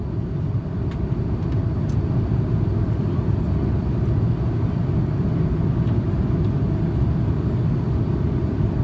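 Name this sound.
airliner cabin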